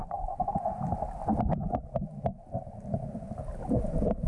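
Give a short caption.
Muffled underwater sound heard through a waterproof camera housing: a continuous low rumble of moving water, broken by many sharp clicks and crackles.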